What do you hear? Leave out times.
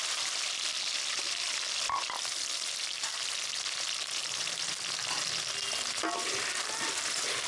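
Chopped onion and garlic sizzling steadily in hot oil, being stirred in a large metal pan.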